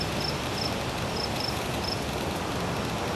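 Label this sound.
insect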